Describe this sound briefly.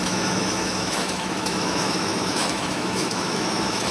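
Ribbed steel wire making machine (cold-rolling and wire straightening-and-cutting line) running as steady, loud machine noise.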